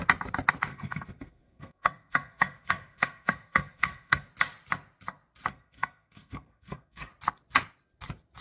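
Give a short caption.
Chef's knife slicing vegetables on a wooden cutting board: repeated sharp knife strikes against the board. After a few sparse, isolated strikes.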